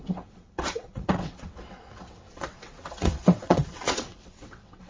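Trading cards and their plastic holders being handled on a table: a scatter of short, sharp clicks and taps with soft rustling between them.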